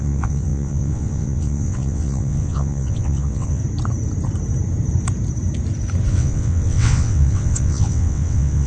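Night insects trilling steadily at a high pitch over a low rumble that grows louder about two-thirds of the way through, with scattered small clicks and rustles from the puppy working at the dirt and leaves.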